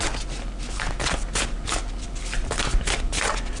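A Divine Masters oracle card deck being shuffled by hand: a quick, uneven run of card snaps and flicks.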